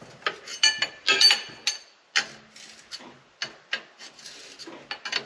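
Metal parts and hand tools clinking, knocking and scraping against each other in short, irregular strikes, a few of them ringing briefly, the loudest cluster a little over a second in.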